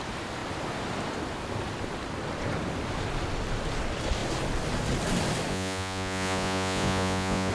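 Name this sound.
ocean surf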